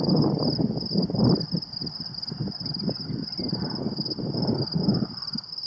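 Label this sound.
wind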